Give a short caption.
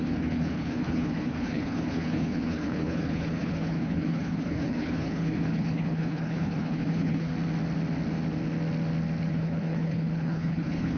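Light aircraft's propeller engine heard from a camera mounted on the aircraft, a loud steady drone during the climb just after takeoff.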